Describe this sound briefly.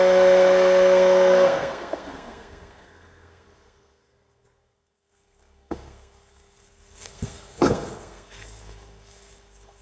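FLUX F457 electric motor driving an F427 sanitary drum pump, running steadily with a high whine as it pumps liquid through the nozzle into a bucket.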